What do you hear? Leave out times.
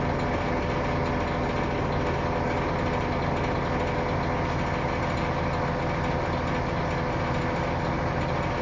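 Inside an Orion VII hybrid-electric city bus creeping in traffic.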